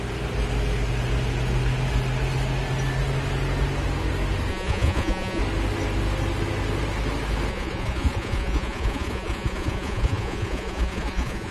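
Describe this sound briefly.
Farmtrac 675DTN tractor's diesel engine pulling trailers loaded with heavy bales, heard from inside the cab.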